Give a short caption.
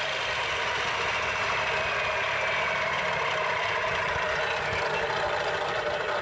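Electric miter saw motor with a whine that falls slowly in pitch as the blade winds down after cutting PVC pipe.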